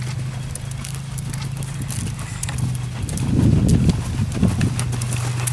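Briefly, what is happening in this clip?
Horse's hooves on sand and fibre arena footing during a dressage test, a soft, muffled beat at the trot. A steady low hum runs underneath.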